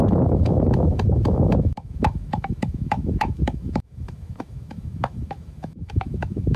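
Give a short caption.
Wooden pestle pounding chilies in a clay mortar.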